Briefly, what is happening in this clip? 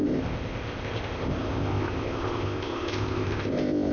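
Beta XTrainer 300 two-stroke single-cylinder dirt bike engine, revved in repeated sharp throttle bursts that rise and fall, with steadier lower running in between.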